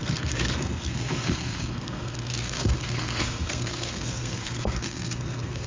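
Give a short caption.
Thin plastic produce bags crinkling and rustling as a hand handles and lifts bagged breadfruit in a cardboard box.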